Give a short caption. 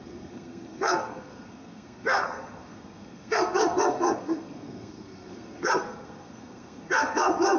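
German Shepherd barking loudly at the person filming, in quick runs of two to six barks with short pauses between them. This is territorial barking, shown as a sign of a dominant-aggressive dog.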